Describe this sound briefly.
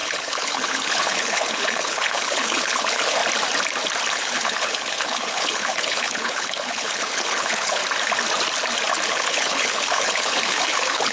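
Steady running water, like a flowing stream: an even, unbroken trickling rush that does not change.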